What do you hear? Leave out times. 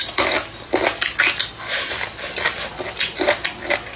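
Close-up eating sounds: a person biting and chewing spicy chicken offal and roasted green peppers.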